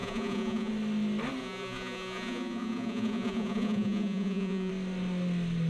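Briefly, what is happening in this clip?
Classic motorcycle engine heard from on board at speed, over a steady hiss. Its note swings repeatedly as the rider closes and opens the throttle.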